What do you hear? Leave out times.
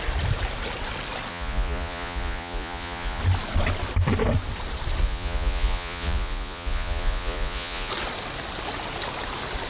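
Feet wading and splashing through a shallow, flowing creek, with the water running throughout and scattered low thuds of steps.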